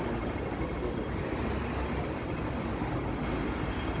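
Steady low rumble and hiss of outdoor city background noise, with no single clear event standing out.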